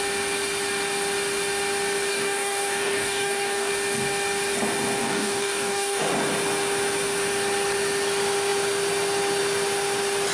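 Stone CNC router's water-cooled spindle running at constant speed with a steady whine over a strong hiss, as it works a ceramic piece under coolant.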